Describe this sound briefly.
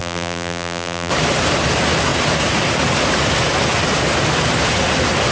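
Small two-tier waterfall on a mountain stream, water falling and splashing over rocks into a pool with a steady, unchanging rush.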